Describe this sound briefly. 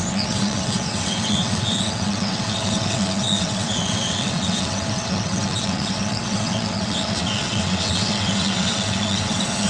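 Hot-air rework station blowing a steady hiss of hot air while heating the resistors beside a chip on a desktop motherboard.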